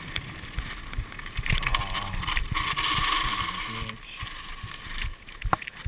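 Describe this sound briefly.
Mountain bike ridden fast over a rough dirt and gravel trail: tyres crunching, a steady rush of air and the bike rattling with many sharp knocks over bumps.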